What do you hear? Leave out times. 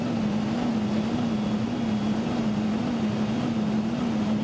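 Steady flight-deck noise of a Boeing 747-400 on approach: constant airflow rush with a loud low hum that wavers regularly in pitch.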